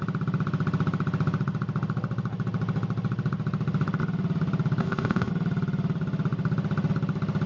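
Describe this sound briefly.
Yamaha Aerox 155's single-cylinder four-stroke engine running through an aftermarket stainless-steel muffler with its dB killer fitted: a steady idle.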